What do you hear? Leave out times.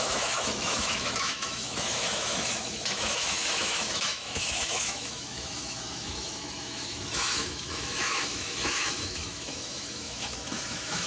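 Shop vacuum running steadily as its hose sucks standing water and residue out of a refrigerated produce case's drain pan, with irregular knocks as the nozzle moves along the pan.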